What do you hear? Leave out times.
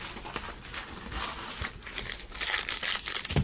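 Wrappers of Topps Stadium Club baseball card packs crinkling as they are torn open and handled, in repeated bursts with a couple of quieter stretches.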